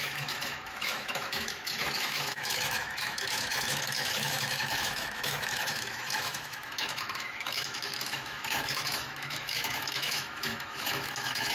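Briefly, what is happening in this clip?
Marbles rolling and clattering through a plastic marble-run track, many clicks and rattles at once over a steady whir from the chain lift.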